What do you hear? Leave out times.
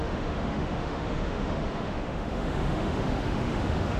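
Rushing mountain river: a steady, loud wash of water noise.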